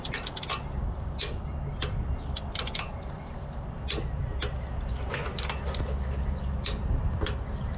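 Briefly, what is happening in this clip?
Irregular sharp metallic clicks and clinks of a torque wrench and socket being worked on the bolts of a sugarcane harvester's external chopper timer, over a low steady hum.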